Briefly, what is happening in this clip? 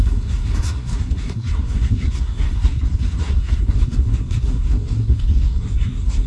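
Newborn puppies suckling at their mother, with scattered faint wet clicks and smacks over a steady low rumble.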